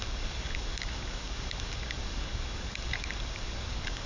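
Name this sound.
ticking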